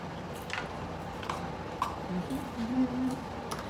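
A Pringles potato crisp being chewed: a few separate sharp crunches spread over the seconds, with a short low hum of the voice about halfway through.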